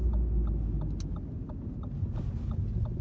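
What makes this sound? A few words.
car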